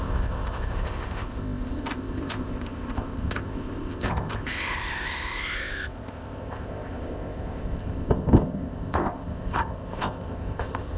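Diesel engine of a 7-tonne crane truck running steadily at idle, with scattered clicks and knocks of handling and footsteps on gravel. A hiss lasting about a second and a half comes about four and a half seconds in.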